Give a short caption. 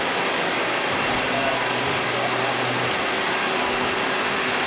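2006 Hardinge Elite II-8/51 CNC lathe running under power and cutting parts: a loud, steady wash of machine noise with a constant hum.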